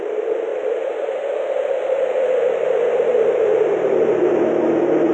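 Strong snowstorm wind blowing through a forest: a steady rushing noise that grows gradually louder.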